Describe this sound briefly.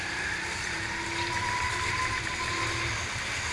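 Go-kart engine running under load as the kart is driven round a track, its pitch rising and falling again and again as it speeds up and slows for the corners.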